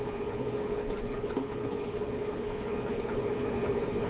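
New Holland T4.100 tractor's diesel engine running steadily under load, pulling a chisel plow, heard from inside the closed cab as a constant drone with a steady hum.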